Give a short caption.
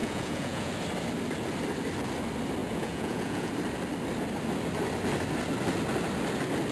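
Freight cars (tank cars, covered hoppers and boxcars) rolling past close by: a steady, loud noise of steel wheels running on the rails.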